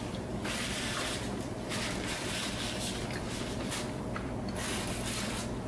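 Paper napkin rustling softly in the hands as greasy fingers are wiped, in irregular short bursts with pauses between.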